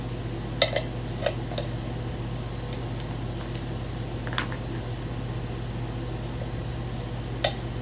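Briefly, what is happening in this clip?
Steady low electrical or fan-like hum.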